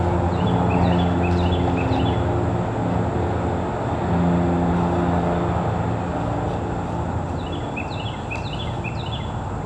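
A steady low drone with a bird chirping over it in two short runs, one about half a second in and one near the end.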